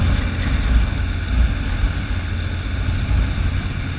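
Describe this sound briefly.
Motorcycle engine running with wind noise on the microphone while riding.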